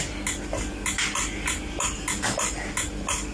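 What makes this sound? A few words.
finger taps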